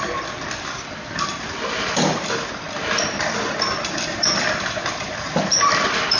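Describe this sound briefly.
Wooden silk-reeling frame turning as it draws thread from cocoons in a pot of hot water: irregular wooden clacks and knocks with short, high squeaks.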